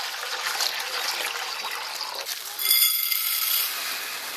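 Water pouring from a plastic bucket into a large steel bowl, splashing steadily. About three seconds in, a brief, brighter rattle with a ringing edge as red lentils are tipped from a plastic bag into a small steel bowl.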